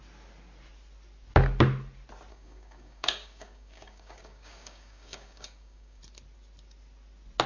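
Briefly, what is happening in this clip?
Bicycle grips, their clamp rings and a saddle being unpacked from plastic-and-cardboard retail packaging: scattered light clicks, taps and rustles as parts and packaging are handled and set down on a wooden table.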